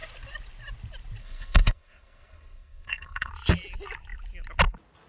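Sea water sloshing and splashing around a camera held at the water's surface, with a hiss and low rumble. About one and a half seconds in, a sharp knock comes as the camera dips and the sound turns muffled and low. Two more knocks follow before the sound stops abruptly near the end.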